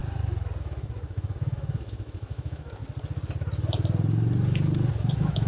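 Motorcycle engine pulling at low revs up a steep, rough dirt trail. It eases off about two seconds in, then opens up again and grows louder around four to five seconds, with a short drop just after. Light clicks and knocks come from the bike jolting over stones.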